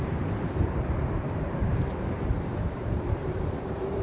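Boeing 747-400's four General Electric CF6 turbofan engines at taxi power: a steady low rumble, with a faint steady whine coming in near the end.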